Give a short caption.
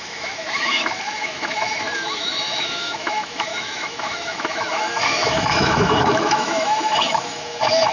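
Electric thrusters of an underwater robot running, heard underwater as a mix of steady motor tones that step up and down in pitch.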